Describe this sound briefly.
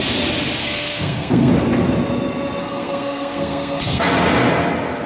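Automatic silage bagging machine working through a bagging cycle: a steady motor hum with several sudden bursts of compressed-air hiss and clunks as its pneumatic actuators move.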